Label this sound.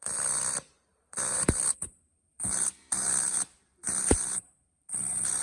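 TIG welder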